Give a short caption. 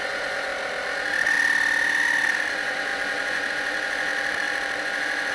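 RC model boat's motor running steadily with a high-pitched whine, picked up by a camera mounted on the boat.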